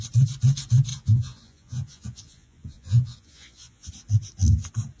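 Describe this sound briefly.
Eraser rubbing back and forth on drawing paper, rubbing out pencil construction lines. The strokes come in short, quick runs with pauses between.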